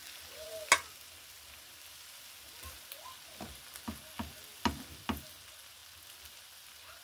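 Chicken drumsticks, onions and green peppers sizzling faintly in oil in a frying pan. Several sharp knocks and scrapes of a wooden spatula against the pan come as the drumsticks are lifted out, the loudest about half a second in.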